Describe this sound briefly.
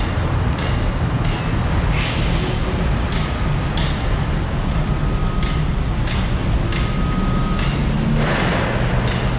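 City street traffic heard from a bicycle, with wind on the helmet camera's microphone: a steady low rumble.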